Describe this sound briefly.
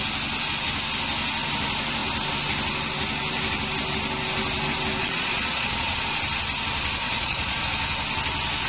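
Band sawmill running steadily while its blade rips lengthwise through a long wooden board.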